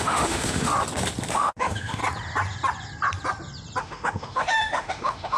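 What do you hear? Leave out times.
Short bird calls.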